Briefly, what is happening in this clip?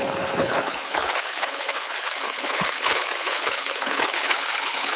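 Kawasaki ZX25R's inline-four 250 cc engine running as the bike rides, its tone coming and going over road noise, with many sharp clicks and crackles scattered throughout.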